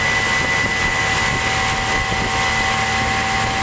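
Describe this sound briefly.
Elco 50 HP electric outboard motor running at high speed, a steady whine of several tones that rises slowly in pitch, over the rush of water and wind as the jon boat planes.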